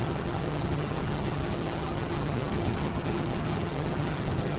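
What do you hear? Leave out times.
Crickets chirping steadily in an even, fast pulse, over a low rumble, with a few faint crackles from a small wood fire.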